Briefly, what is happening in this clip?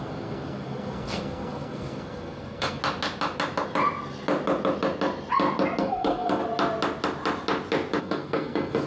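Rubber mallet tapping a ceramic wall tile down into fresh tile adhesive.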